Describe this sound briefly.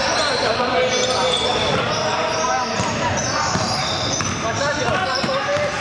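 Indoor basketball game in a large sports hall: a basketball bouncing on the hardwood floor, with players' voices calling and shouting throughout.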